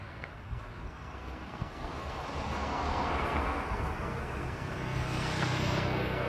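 A motor vehicle going past: a rushing of engine and tyre noise with a low rumble that swells over the first few seconds and eases off near the end.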